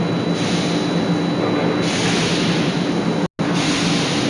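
Steady hum and hiss of forge-shop machinery at a CNC hydraulic die-forging hammer between blows, the hiss swelling about half a second in and again about two seconds in; no hammer blows. The sound cuts out briefly near the end.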